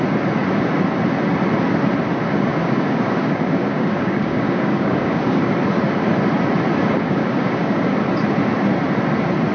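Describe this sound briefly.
Steady engine and airflow noise inside an aircraft's cockpit in flight: an even drone with faint steady tones running through it, unchanging in pitch and level.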